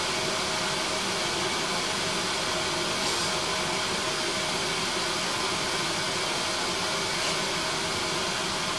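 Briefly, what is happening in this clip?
Tram interior noise: a steady hum with a few held tones over an even rumble.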